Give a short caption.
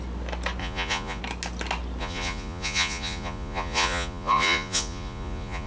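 Kitchen scissors snipping through the shell of a cooked king crab leg, and the shell cracking as it is pried open.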